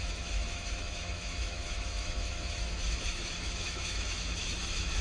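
Outboard motor running steadily, pushing a small jon boat along at speed, with wind rumbling on the microphone.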